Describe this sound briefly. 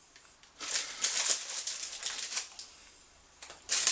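Coarse sea salt crackling and rustling as it is pinched from a bag and crumbled by hand onto a raw steak, in two spells.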